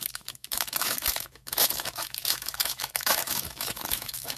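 Foil wrapper of a 2020-21 Panini NBA Hoops card pack being torn open and crinkled by hand: an irregular run of crackling rustles.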